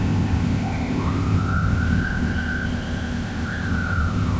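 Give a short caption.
A siren wailing, its pitch slowly rising and falling in long sweeps, over a steady low hum.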